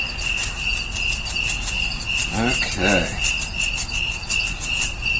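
Cricket chirping steadily, about four high chirps a second.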